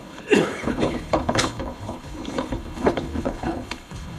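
A corded drill being pressed down into its moulded plastic carrying case: a string of hard plastic clicks and knocks, loudest in the first two seconds, with a few lighter ones around three seconds in.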